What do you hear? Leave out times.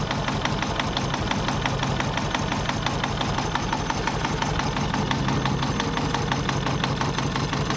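Sailboat's inboard engine running steadily with a fast, even knock of its firing. It sits on broken engine mounts, propped up with tensioned ropes and an old anchor-winch motor.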